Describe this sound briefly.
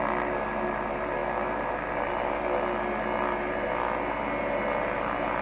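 McDonnell Douglas MD-83's rear-mounted Pratt & Whitney JT8D engines running at taxi power, heard from a distance as a steady hum of several held tones.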